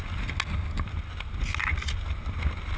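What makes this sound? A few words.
wind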